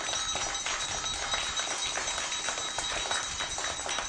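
Many children clapping fast and unevenly, with a steady metallic ringing from a hand bell and a metal plate being struck.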